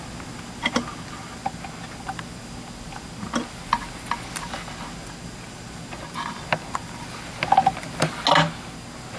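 Scattered small clicks and taps of tweezers and fingertips handling small metal parts and a clip in a Technics SL-1200 tone-arm base, with a cluster of louder clicks near the end.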